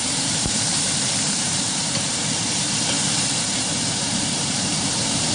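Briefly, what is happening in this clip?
Sliced chicken fillet stir-frying in a hot nonstick frying pan: a steady sizzling hiss, with a few faint clicks of the wooden spatula against the pan.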